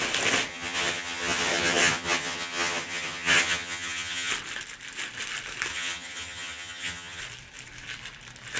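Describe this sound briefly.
Clear plastic bag wrapping a boxing glove crinkling and rustling as it is handled and opened.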